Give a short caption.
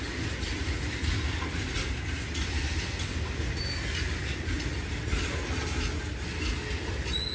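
Freight train of steel tank wagons rolling past close by: a steady rumble of wheels on rail, with repeated clicking as the wheels cross the rail joints.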